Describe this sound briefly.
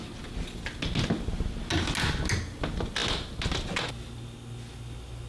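Keys and a door handled by someone coming in.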